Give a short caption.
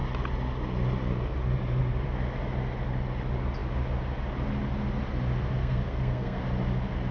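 Sailing catamaran motoring along: its engine gives a steady low drone, over the rushing wash of water and wind.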